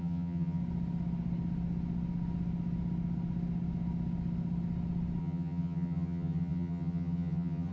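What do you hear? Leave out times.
Underfloor diesel engine of a Class 156 Super Sprinter train (a Cummins NT855) droning at a steady speed while the unit runs along, with the rumble of the wheels on the track, heard from inside the passenger saloon.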